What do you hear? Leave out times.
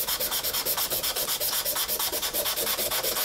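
Sandpaper rubbed by hand in quick, short back-and-forth strokes over the steel head of a Vulcan hewing axe: a faint, even scratching.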